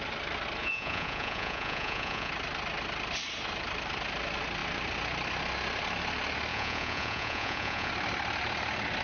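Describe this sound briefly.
Diesel truck running, an International DT466E turbo inline-six.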